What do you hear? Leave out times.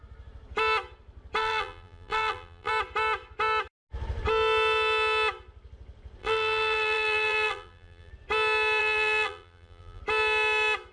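PIAA OTO-style snail horn on a Honda Click scooter, sounded in many short toots, singly and in quick runs.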